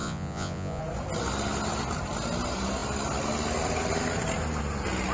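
Traditional hot rod engine running loudly as the car pulls away from a start line on sand.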